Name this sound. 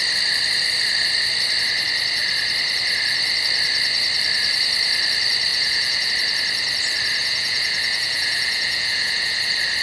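insects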